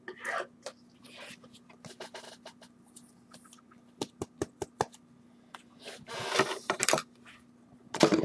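Trading cards being handled on a desk: soft scattered clicks and scrapes of card stock, with a louder rustling scrape about six to seven seconds in, over a faint steady hum.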